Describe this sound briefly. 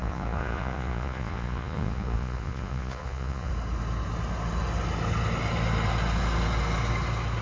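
City street traffic: cars driving past over a steady low engine rumble.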